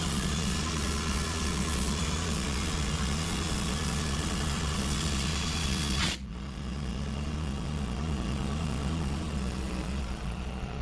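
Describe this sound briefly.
Portable air compressor running with a steady drone while air is fed through its hose into a flatbed trailer's flat tire.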